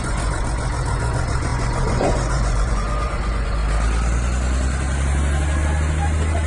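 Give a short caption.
Caterpillar D7R bulldozer's diesel engine idling steadily, a low rumble.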